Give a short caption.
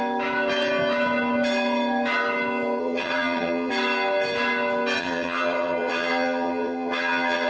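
Greek Orthodox church bells ringing.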